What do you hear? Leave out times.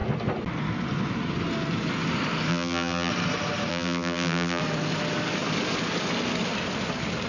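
A tractor pulling a large Fliegl Gigant trailer drives past on a gravel road, with steady engine noise and tyre and trailer rumble.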